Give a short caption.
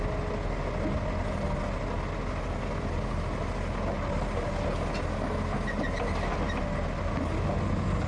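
Backhoe loader's diesel engine running steadily as it digs soil with its rear hydraulic arm and bucket.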